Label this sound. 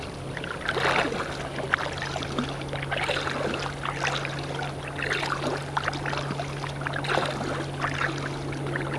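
kayak paddle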